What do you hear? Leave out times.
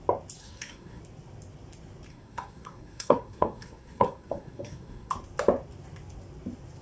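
Wooden spoon beating crêpe batter in a bowl: runs of quick clicking taps of the spoon against the bowl, in several bursts with pauses between.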